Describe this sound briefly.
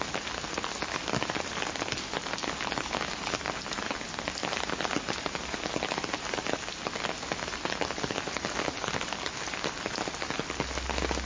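Heavy rain falling on stone steps and paving.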